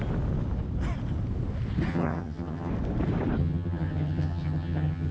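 Strong wind buffeting the microphone of a camera riding on a moving kite buggy, a steady heavy rumble with no let-up. A short laugh at the start.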